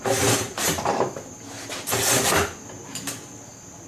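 Hand-tool handling noise: three short noisy bursts of rustling and scraping, the last the loudest, as a hand reaches across and fits a flathead screwdriver to a pilot air jet on a bank of Mikuni carburetors.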